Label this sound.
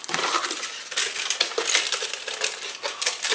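aluminium foil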